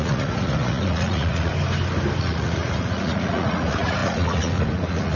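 Hydraulic pump of a radio-controlled Komatsu PC360 excavator running with a steady hum while the machine works.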